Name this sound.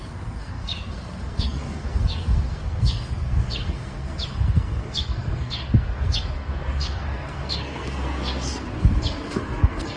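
bird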